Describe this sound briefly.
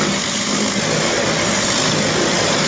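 High-pressure washer with a rotary nozzle blasting caked mud off a tracked machine's steel crawler track: a loud, steady hiss of spray, with an engine running underneath.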